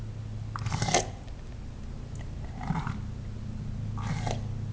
Kreuzberg, Berlin, Deutschland - Einweckglas leeren
Einweckglas leeren, schmatzen